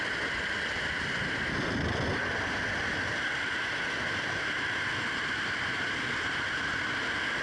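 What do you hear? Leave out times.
Loud, steady wind rush of skydiving freefall blowing over a helmet camera's microphone.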